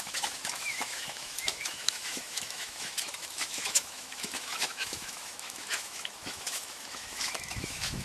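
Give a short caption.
Footsteps on a paved path, a steady run of light clicks and scuffs as people walk with a puppy on a lead.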